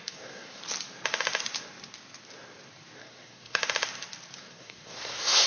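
Airsoft rifle firing two short full-auto bursts of rapid clicks, about a second in and about four seconds in. A loud rustling noise follows near the end.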